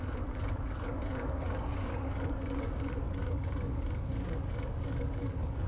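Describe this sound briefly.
Riding noise from an e-bike at speed: wind rumbling on the camera microphone over tyre noise on pavement, with a steady hum from the motor.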